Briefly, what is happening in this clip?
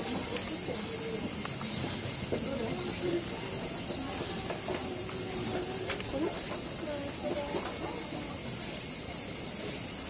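A steady, high-pitched chorus of insects singing without a break, with faint distant voices underneath.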